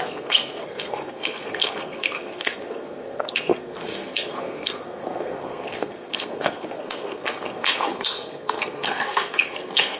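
Close-miked chewing of spicy tteokbokki, with irregular sharp mouth smacks and clicks, several close together at times.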